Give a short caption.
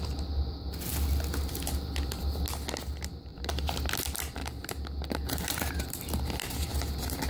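Plastic blind-bag packet crinkling and crackling as it is handled and worked open by hand.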